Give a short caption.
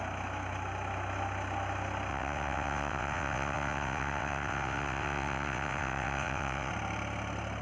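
Sonalika tractor's diesel engine running under load as the tractor works in deep paddy mud.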